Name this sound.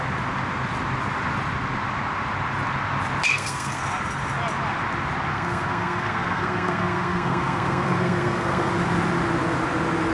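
baseball bat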